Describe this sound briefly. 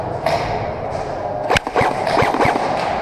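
Airsoft gunfire.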